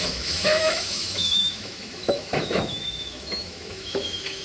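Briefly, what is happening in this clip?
Narrow-gauge steam locomotive 762.209 letting off steam: a hiss that swells and eases several times, with scattered knocks and a few short high squeaks.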